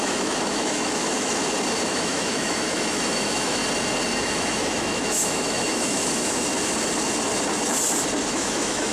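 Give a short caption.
A mixed freight train's cars (tank cars, covered hoppers and boxcars) rolling steadily past, their wheels rumbling and rattling over the rails with thin, steady high squealing tones.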